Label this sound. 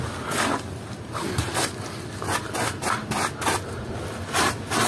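scrubbing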